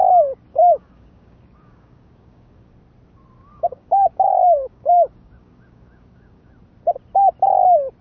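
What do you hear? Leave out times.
Spotted dove cooing.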